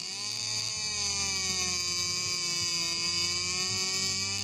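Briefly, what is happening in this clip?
Husqvarna two-stroke chainsaw fitted with a stainless-steel aftermarket chamber muffler, running hard as its throttle is worked.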